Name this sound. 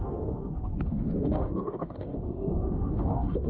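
water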